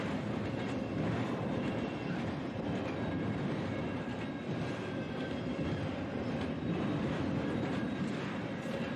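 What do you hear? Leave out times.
Double-stack intermodal freight train cars rolling past, a steady rumble and clatter of steel wheels on the rails, with a faint thin squeal from the wheels.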